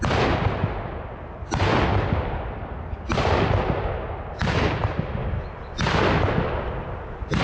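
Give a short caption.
Black-powder Böller (ceremonial salute guns) fired one after another along a line of shooters.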